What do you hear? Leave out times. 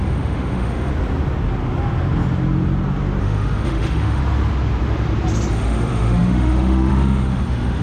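Steady low rumble of a vehicle in motion amid road traffic noise, its engine pitch rising and falling a few times.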